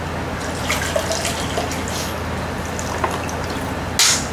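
Water poured from a plastic bottle into a drinking glass, trickling and dripping, over a steady low electrical hum. A single sharp click near the end.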